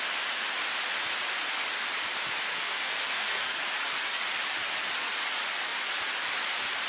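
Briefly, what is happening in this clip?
Steady, even hiss of running water.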